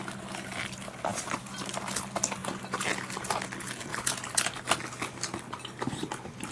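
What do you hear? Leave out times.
Two corgis licking and chewing saury scraps from a plate, with many small clicks as tongues and teeth knock against the plate.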